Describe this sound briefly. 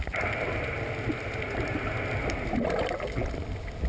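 Water sound picked up by an underwater camera housing: uneven swishing and gurgling, with scattered sharp clicks and knocks.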